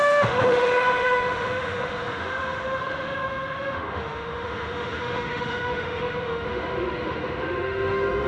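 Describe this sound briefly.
1992 Formula 1 cars with 3.5-litre naturally aspirated engines pass one after another at high revs. Each engine note climbs as a car approaches and drops away as it goes by. There are three main passes.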